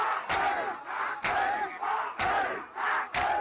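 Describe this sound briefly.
Crowd of men doing matam.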